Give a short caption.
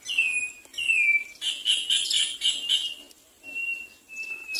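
Bird calls.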